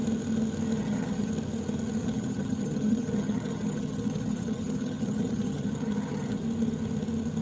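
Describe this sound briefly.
Red three-arm fidget spinner spinning flat on a wooden tabletop, its ball bearing giving a steady low hum with a faint high whine, easing slightly in loudness as it spins down.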